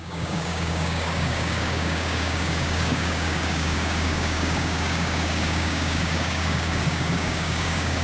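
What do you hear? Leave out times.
Front loader's diesel engine running steadily under the loud rush of muddy floodwater.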